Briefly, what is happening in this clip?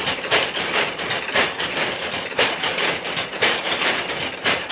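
Motor-driven multi-pestle pounding mill working steadily.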